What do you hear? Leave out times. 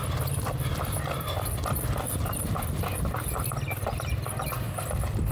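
A ridden horse's hooves striking dry dirt in a quick, continuous run of hoofbeats, over a steady low rumble.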